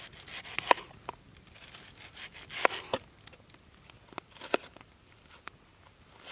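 Scattered sharp snaps and taps at irregular moments, from a burning log campfire crackling and a knife slicing onion into a metal frying pan.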